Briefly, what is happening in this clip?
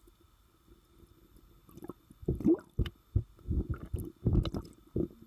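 Underwater recording.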